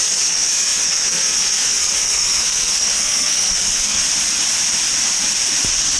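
Waterfall's steady rush of falling water into a pool, a continuous hiss. A few low thumps sound near the end.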